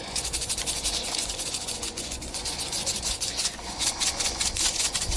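Twist-top spice grinder grinding roasted garlic and herb seasoning: a rapid, continuous run of fine scratchy clicks as the top is twisted.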